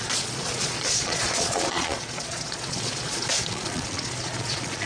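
Ground beef sautéing in oil in a large aluminium pot, a low steady sizzle, broken by a few short clatters and knocks of handling, the loudest about two seconds in.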